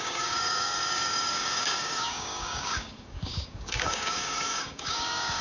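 A remote-control toy excavator's electric motors and gearboxes whining steadily as the arm and bucket move. The whine stops briefly twice, about two and a half and four and a half seconds in, and a few low thuds sound in the first break as the bucket digs into the dirt.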